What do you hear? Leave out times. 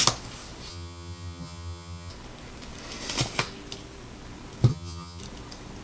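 Cardboard case of trading-card boxes being handled and opened: scattered clicks, taps and cardboard scraping.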